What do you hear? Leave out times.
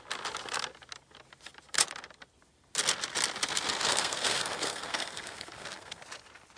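Large paper map crinkling and rustling as it is handled and folded, in two stretches with a single sharp crackle between them.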